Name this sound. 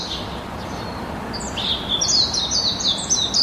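bird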